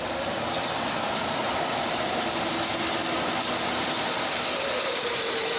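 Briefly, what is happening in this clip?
A 1959 Cadillac's V8 engine running steadily.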